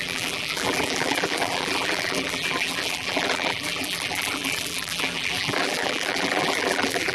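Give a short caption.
Several house cats eating cat food: irregular small eating noises with louder bursts a handful of times.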